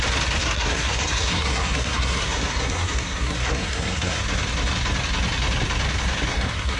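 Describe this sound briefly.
Narrowboat diesel engine idling steadily with a low, even thump.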